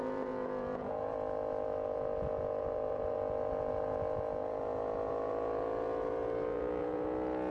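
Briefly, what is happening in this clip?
Motorcycle engine running hard at speed, its note rising and falling through corners.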